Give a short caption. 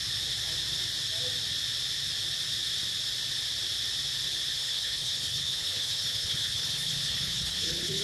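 Steady high-pitched chorus of insects, a constant drone without a break, over a low rumble.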